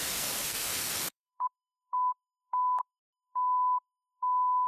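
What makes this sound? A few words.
sound effect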